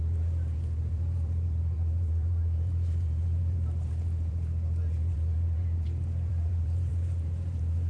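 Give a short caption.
Lake ferry's engine running with a steady low drone, heard on board while under way.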